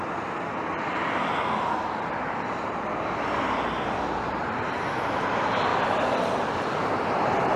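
Road traffic: cars driving past on the road, a steady noise that swells as each one goes by, loudest as a car passes near the end.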